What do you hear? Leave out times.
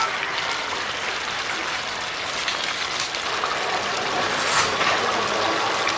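Prawn curry bubbling and sizzling in an iron karahi over a wood fire.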